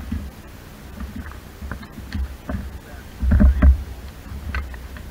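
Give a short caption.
Scattered low thumps and small clicks close to the microphone.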